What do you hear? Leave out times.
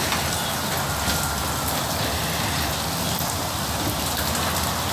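Steady rain falling and dripping on a wooden deck, many small ticks over an even hiss.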